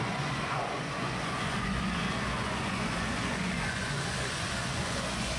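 Loud, steady rushing noise with a low rumble underneath, from the steam and flame effects of a theme-park special-effects set.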